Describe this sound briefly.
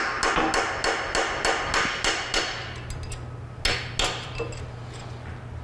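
Hand hammer striking steel on a vintage KUKA robot's bell crank, knocking a part loose so its shaft can be pulled out.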